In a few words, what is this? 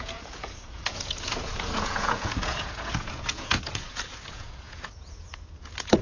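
breaking branches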